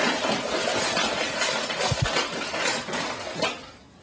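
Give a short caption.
Pugs eating dry kibble.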